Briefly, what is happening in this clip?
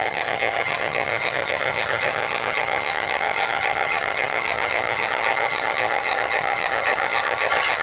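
An MTH HO-scale PRR 2-8-2 Light Mikado steam locomotive running with its Proto-Sound 3.0 sound: a fast, even steam chuffing from the model's speaker, mixed with its wheels running on the rails.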